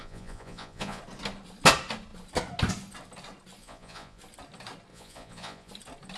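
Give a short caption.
1910 International Harvester Famous 8 hp single-cylinder stationary engine running on its own after starting.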